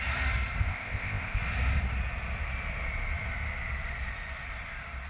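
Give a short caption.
Yamaha FJ-09 (Tracer 900) motorcycle's inline three-cylinder engine with stock exhaust, ridden on a test run.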